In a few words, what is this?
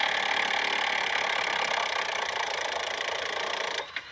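impact wrench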